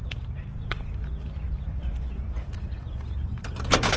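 Scattered soft steps and handling noise over a steady low rumble, then near the end sharp metallic clicks as the push-button door handle of a 1966 GMC pickup is pressed and the door latch releases.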